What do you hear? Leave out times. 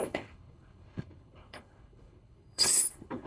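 Impact wrench loosening a motorcycle's front axle nut.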